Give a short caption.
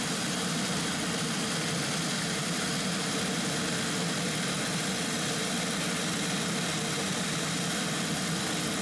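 Pilatus PC-21 turboprops running at low power on the ground: a steady propeller drone under a high turbine whine. One aircraft starts to taxi.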